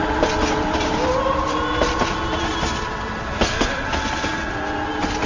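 Train running on rails: a steady low rumble with scattered sharp clicks, under several held tones that step up in pitch now and then.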